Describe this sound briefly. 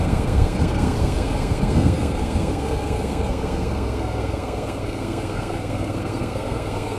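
Suzuki V-Strom 650's V-twin engine running under way on a gravel road, its pitch rising and falling several times as the throttle is opened and closed.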